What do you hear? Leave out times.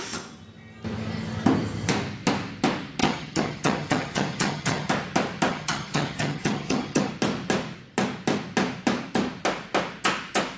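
A handheld power tool runs in several bursts on the steel car body, its pitch dipping and rising as it is loaded, with short stops between bursts.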